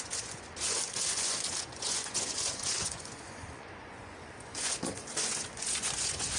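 Plastic packaging crinkling and rustling in irregular crackles as a clear plastic bag is opened and a paper manual slid out. It goes quieter for a moment about halfway, then crinkles again as a bubble-wrap bag is handled near the end.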